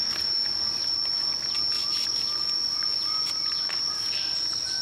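Steady high-pitched insect drone, with faint scattered clicks and rustles as the baby macaques handle and eat apple pieces.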